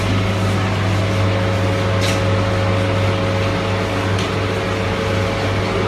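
Steady low electrical machine hum, with a few faint short ticks scattered through it.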